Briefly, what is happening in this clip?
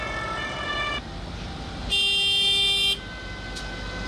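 Tractor horns sounding in long, overlapping tones of several pitches over a low traffic rumble.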